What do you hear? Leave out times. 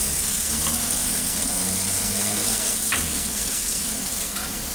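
Egg pancakes with scallions sizzling steadily in oil on a flat-top steel griddle. A metal scraper now and then clicks and scrapes against the plate as the pancakes are turned.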